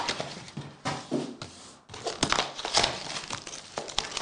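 Shiny foil hockey-card pack wrappers crinkling and tearing as packs are ripped open by hand, a run of sharp crackles.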